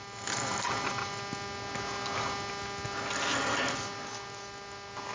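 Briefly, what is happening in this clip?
Flathead screwdrivers prying and scraping at the sealed seam between an ABS module's aluminium housing and top plate: scattered scrapes and clicks.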